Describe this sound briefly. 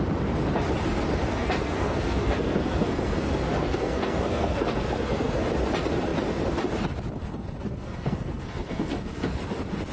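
A steam-hauled train running along the line, heard from a coach window: steady running noise of wheels on rails.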